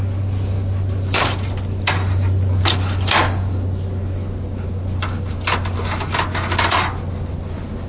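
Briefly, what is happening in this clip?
Scattered clicks and metal clanks from a charcoal grill being handled: the lid and grate being moved and a knife working on the grate.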